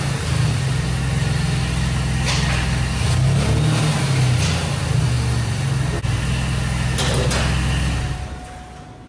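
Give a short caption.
A car engine running.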